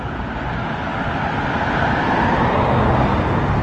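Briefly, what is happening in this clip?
Arrma Granite RC truck with a brushless motor on 6S, making a high-speed pass.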